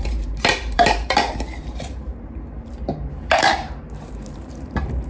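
Kitchen utensils knocking against a glass mixing bowl: a few sharp clinks, three in quick succession and one more a couple of seconds later, as a yogurt sauce is whisked by hand.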